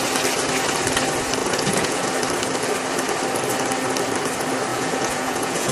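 Ground beef, onions and sliced tomatoes sizzling in oil in a wok: a steady sizzle with fine crackles.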